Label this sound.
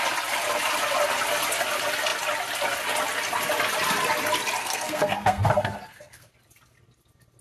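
toilet flush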